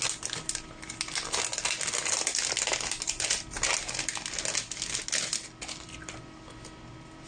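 A clear plastic packet crinkling and crackling in irregular bursts as it is opened and handled by hand, dying down near the end.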